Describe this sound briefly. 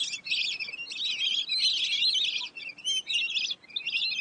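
Lesser whistling ducks calling together: a dense run of high, repeated whistled notes from several birds.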